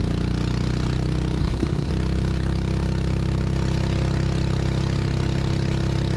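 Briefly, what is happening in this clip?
Small V-twin engine of an amphibious ATV running hard and unmuffled, driving its propeller in a water-filled tank, with water churning and splashing.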